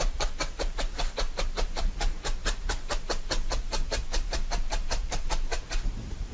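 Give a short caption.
A felting needle jabbing rapidly through a flat layer of wool and its backing into a dense foam felting mat.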